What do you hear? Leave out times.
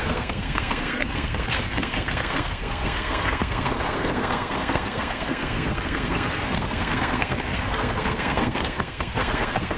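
Wind buffeting the microphone over the rattle and knocking of a mountain bike rolling fast over a rough dirt trail strewn with dry leaves, its tyres crunching and rumbling steadily. A few short high squeaks cut through.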